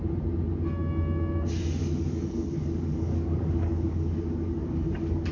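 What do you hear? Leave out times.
Hankai Tramway streetcar standing at a stop.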